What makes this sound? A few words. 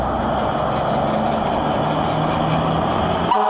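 fire truck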